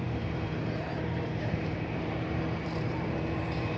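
Steady mechanical drone of a running machine, with a few constant low hum tones under it.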